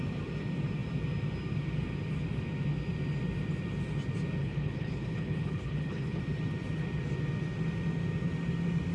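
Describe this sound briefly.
Cabin noise of an MD-80 airliner on final approach: a steady rush of airflow and the drone of its tail-mounted Pratt & Whitney JT8D turbofans, with a strong low hum and a faint steady whine above it.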